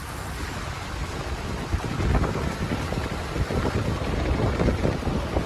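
Toyota Land Cruiser 80 series rolling along a dirt road, heard from a camera by the front wheel: steady tyre noise on the loose dirt with wind on the microphone. It grows louder and rougher about two seconds in.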